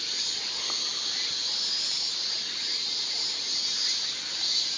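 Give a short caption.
A steady, high-pitched chorus of insects.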